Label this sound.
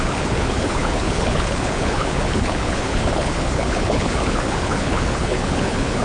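river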